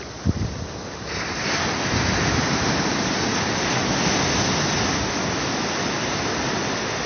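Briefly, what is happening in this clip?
Atlantic surf: small waves breaking and washing in over shallow water on a sandy beach, the rush swelling and easing in three long surges.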